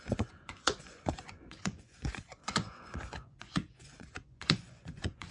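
Pokémon trading cards flipped through one by one in the hand, each card slid off the stack with a light click, about three a second in an uneven rhythm.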